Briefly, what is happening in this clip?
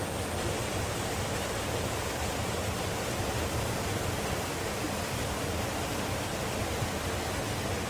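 Small waterfall pouring over mossy rocks into a pool: a steady, continuous rush of falling water.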